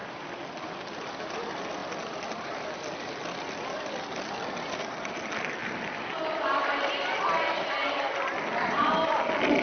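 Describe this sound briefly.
Lego train running steadily along its track.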